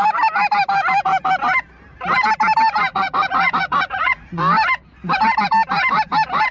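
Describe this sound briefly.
A large flock of snow geese calling overhead: a dense, continuous chorus of many overlapping high-pitched honks, broken off briefly several times.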